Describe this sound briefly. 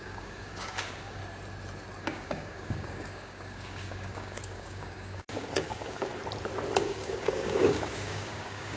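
Lamb simmering in jameed yogurt sauce for mansaf, the sauce bubbling steadily in a pan over a faint steady hum.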